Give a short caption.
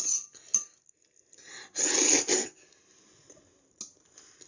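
Metal chopsticks clicking against a ceramic bowl while noodles are lifted and eaten.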